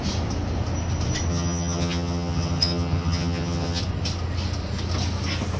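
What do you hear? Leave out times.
Diesel engine of a low-floor city bus running steadily, heard from inside the cabin near the front, with road noise and a few faint rattles from the bus's fittings.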